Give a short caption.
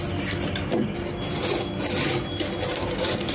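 Plastic PE rattan strands being woven by hand, rustling and clicking against each other in irregular light clicks and scrapes, over a faint steady hum.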